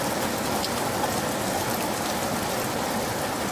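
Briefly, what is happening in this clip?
Shallow stream flowing over gravel: a steady trickling and babbling of water, with a few small clicks and splashes.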